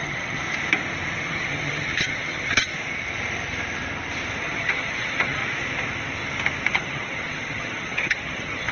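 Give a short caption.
Sharp metallic clinks and knocks of a tractor PTO driveshaft's universal joint being handled and fitted against steel parts.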